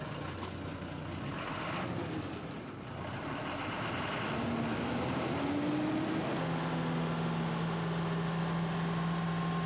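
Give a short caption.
Ashok Leyland bus diesel engine running just after start-up to build up the low air pressure that the air horn needs.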